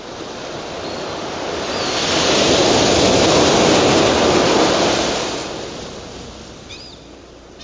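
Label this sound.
applause, waves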